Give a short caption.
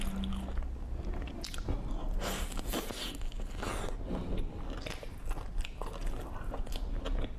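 Close-up biting and chewing of a bun coated in meat floss and seaweed with a soft filling: a dense run of crunchy, crackly mouth sounds.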